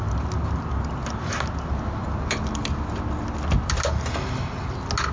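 Plastic clicks, snaps and scrapes as the wiring connector is worked loose and pulled off an old 9006 low-beam headlight bulb, with the sharpest snaps about four and a half seconds in. A steady low rumble runs underneath.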